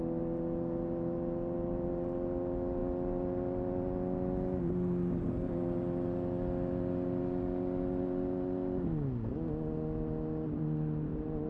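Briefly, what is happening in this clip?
Kawasaki Ninja ZX-6R's 636 cc inline-four engine with an Akrapovic exhaust, ridden and picked up by a recorder in a bag.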